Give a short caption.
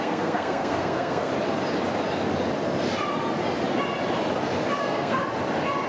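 Dogs barking in short bursts several times over steady crowd chatter in a busy dog-show hall.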